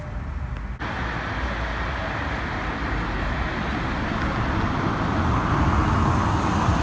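City street traffic noise: the background changes abruptly less than a second in, then a passing road vehicle builds to its loudest about six seconds in.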